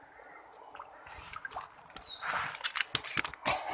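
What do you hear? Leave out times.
Irregular sharp clicks from an ultralight spinning reel and short bursts of splashing as a hooked hampala (sebarau) fights at the surface.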